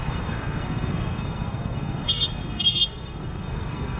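Two short, high-pitched vehicle horn honks about two and a half and three seconds in, over a steady low rumble of road traffic.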